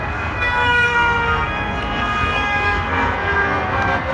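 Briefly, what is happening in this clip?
Road traffic passing on a wide city street, with a steady low rumble.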